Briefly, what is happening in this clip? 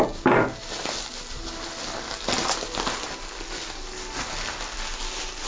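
Plastic bubble wrap crinkling and rustling as it is pulled open by hand.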